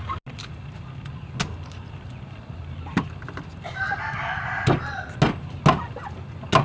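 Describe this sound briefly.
Cleavers chopping on wooden chopping blocks.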